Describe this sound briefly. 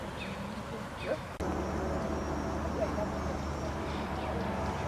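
Outdoor background sound with faint voices.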